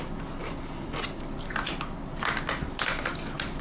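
Chewing a bite of Van Holten's Tapatio pickle, with a series of short, irregular crunches starting about a second in.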